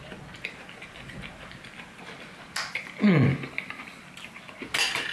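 Close-up eating sounds of a mouthful of apple crumble pie and ice cream: faint wet chewing clicks, then a short hum of enjoyment that drops quickly in pitch about three seconds in. Near the end a metal spoon scrapes briefly on the ceramic plate.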